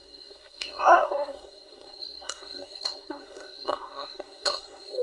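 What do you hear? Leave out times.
Close-up eating sounds: chewing, lip smacks and small wet mouth clicks as pieces of fried fish are eaten by hand.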